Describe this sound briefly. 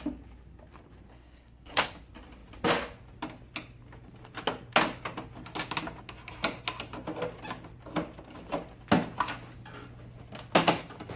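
Irregular plastic clicks and snaps, some sharp and loud, as a flathead screwdriver pries an HP laser printer's plastic side cover loose from its interlocking locking tabs.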